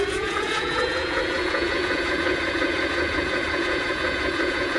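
Geared e-bike hub motor spinning the raised wheel under throttle: a whine that rises over about the first second, then holds steady at speed. The phase wires are now in the right order (green, yellow, blue), so the motor drives through its gear.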